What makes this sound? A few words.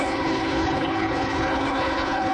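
train horn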